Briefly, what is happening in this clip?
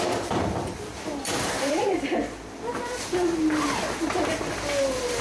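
Indistinct voices in the background, with scattered knocks and rustling as bags and luggage are handled.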